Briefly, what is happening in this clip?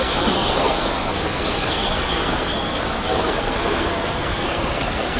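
Running water trickling and splashing steadily, as a garden stream or fountain does.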